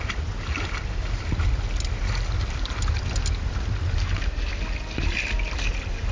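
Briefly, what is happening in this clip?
Water splashing and lapping at a small sailing dinghy with wind buffeting the microphone, a steady low rumble under scattered small splashes.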